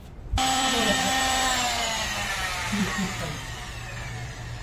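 A corded handheld power tool's motor whine cuts in abruptly about half a second in, then falls in pitch and fades as the motor winds down, leaving a faint low hum.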